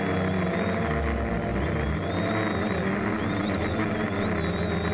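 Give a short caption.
Loud, steady engine-like noise made of many layered pitches that waver up and down.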